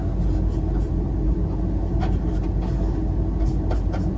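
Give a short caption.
Paintbrush strokes scratching lightly across a textured canvas as acrylic paint is laid on, a string of short faint scrapes over a steady low hum.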